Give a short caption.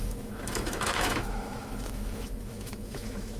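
Small clicks and handling noises of plastic model-kit parts being worked off the sprue and cleaned up.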